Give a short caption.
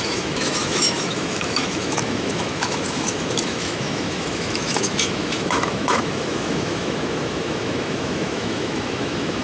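Dry twigs and brushwood being snapped and handled for kindling.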